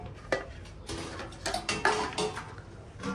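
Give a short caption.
Household pots, pans and utensils clattering and clanging as they are knocked and thrown about, a string of separate crashes.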